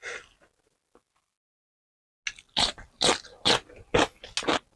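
Raw cucumber being chewed close to the microphone: a run of about seven loud, crisp crunches, about two a second, starting about halfway in.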